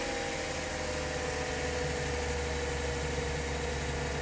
Sound effects > Vehicles
VEHCar-Samsung Galaxy Smartphone, CU Start, Idle, Toyota Highlander Nicholas Judy TDC
A toyota highlander car starting and idling.